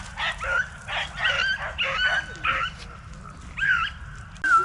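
Hunting beagles baying and yelping in a quick run of short, high calls, then, after a brief pause, louder drawn-out bays near the end.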